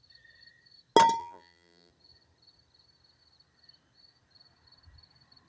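A single sharp metallic clink about half a second in, ringing briefly at a few clear pitches before it fades, as metal knocks against metal. A faint, high, pulsing trill runs underneath.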